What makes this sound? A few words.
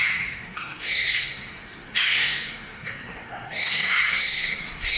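parrot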